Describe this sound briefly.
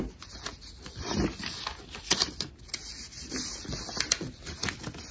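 Thin kami origami paper being handled, folded and creased by hand: irregular rustling and crinkling, with many short, sharp crackles as the folds are pressed.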